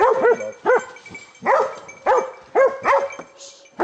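Hunting dog barking at a wounded wild boar: a run of short, loud barks, about eight in quick, uneven succession.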